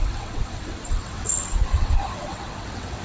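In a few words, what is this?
footsteps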